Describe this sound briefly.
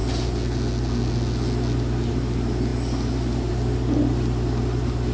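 A steady, low machine hum, like a motor or appliance running, with no other events.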